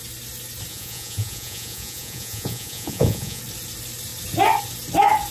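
Kitchen tap running into the sink during dishwashing, a steady rush of water. Near the end a dog barks three times, short and loud.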